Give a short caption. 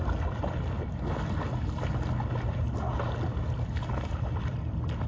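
Small irregular splashes of lake water around a paddle board and its paddle, over a steady low rumble.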